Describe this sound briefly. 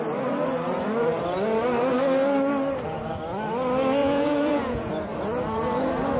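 Radio-controlled short course trucks racing, several motors at once rising and falling in pitch as they accelerate and slow for corners, with tyre noise underneath.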